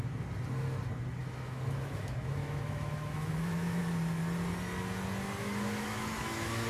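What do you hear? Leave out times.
Mazda MX-5 Mk1 race car's four-cylinder engine heard from inside the cockpit, pulling hard at high revs.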